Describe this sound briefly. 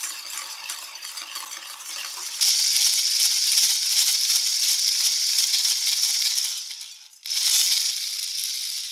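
Electric mixer with a whisk attachment whirring and beating a liquid in a glass bowl, whipping instant coffee, sugar and water into a thick foam.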